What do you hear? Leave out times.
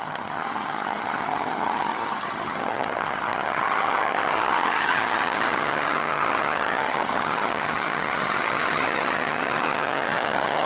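BNSF diesel freight locomotives and their train rolling by: a steady rumble and running noise.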